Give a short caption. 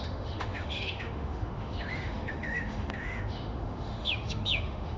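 Brown thrasher singing a long run of short, varied phrases of quick high notes, each phrase different from the last, with only brief pauses between them. A steady low rumble sits underneath.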